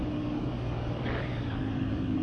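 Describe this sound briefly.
Yamaha 250cc four-stroke dirt bike engine being ridden hard, revving up and easing off again and again as the rider works the throttle and gears, so its pitch keeps rising and falling. It is heard close up through the bike-mounted camera.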